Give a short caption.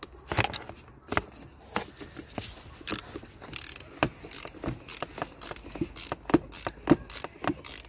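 Ratchet wrench clicking as it undoes a Torx T30 bolt on a mass air flow sensor housing.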